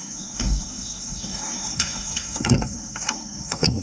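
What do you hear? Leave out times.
Insects trilling steadily in one unbroken high note, with scattered sharp clicks and knocks of small bolts and spring nuts being handled against metal strut channel.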